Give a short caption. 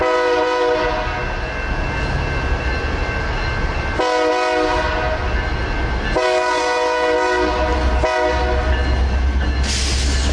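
Union Pacific diesel freight locomotives blowing the horn for a grade crossing.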